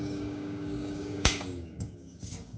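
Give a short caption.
Hot air rework station blowing steadily.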